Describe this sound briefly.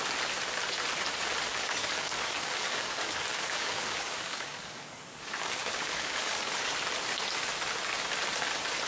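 Garden water curtain: a sheet of water falling from an overhead beam and splashing below, a steady rain-like hiss with scattered drips.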